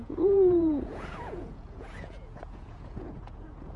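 A woman's drawn-out sleepy groan, falling in pitch over about half a second, followed by a brief rasping rustle, then soft rustling.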